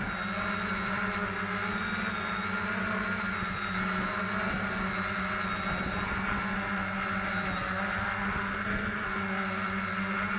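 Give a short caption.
Electric motors and propellers of an SK450KK2 quadcopter, heard through the camera mounted on it.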